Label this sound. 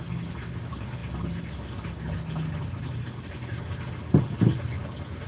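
room tone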